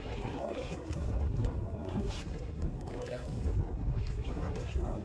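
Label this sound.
wind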